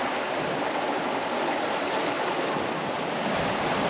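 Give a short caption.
Water rushing and churning in the wake of a Leopard 45 sailing catamaran under sail, a steady hiss with no engine.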